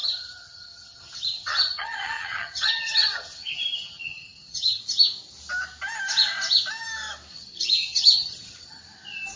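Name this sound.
rooster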